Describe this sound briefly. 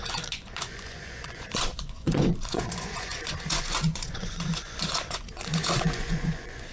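Foil wrapper of a Panini Prizm baseball card pack being torn open and crinkled by gloved hands: a long run of sharp, irregular crackles.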